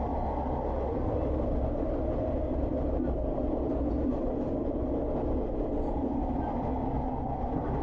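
Kawasemi Yamasemi diesel railcar running along the track, heard from inside the carriage: a loud, steady rumble of wheels and running gear with the engine's low hum beneath.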